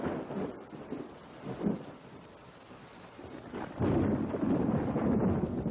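Thunderstorm: steady rain with rumbling thunder, starting suddenly after half a second of silence. A louder peal of thunder breaks in suddenly about four seconds in and keeps rumbling.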